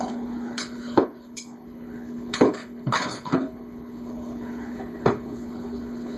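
Dishes being handled in a stainless-steel kitchen sink: a plastic container, a cup and a glass bowl knocking and clinking against each other and the sink, about eight irregular knocks. A steady low hum runs underneath.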